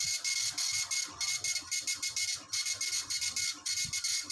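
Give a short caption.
Epson LQ-2190 24-pin dot matrix printer printing a test page: the print head's high, rasping buzz runs on, broken by many brief pauses.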